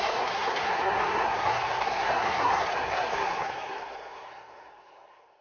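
The tail of the end-card sting: an even rushing noise, following a rising whoosh, holds steady for a few seconds, then fades out.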